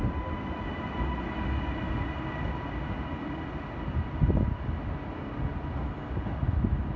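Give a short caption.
TransPennine Express Class 397 'Nova 2' electric multiple unit running slowly in along the platform: a low rumble of wheels on rail.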